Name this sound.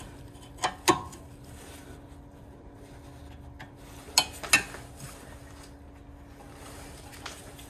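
spanner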